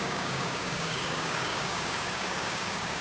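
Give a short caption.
Steady, even hiss with no clear events, the same outdoors and indoors.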